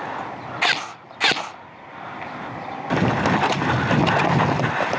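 Two short, sharp airsoft gun shots about two-thirds of a second apart, then a steady rustle of movement from about three seconds in.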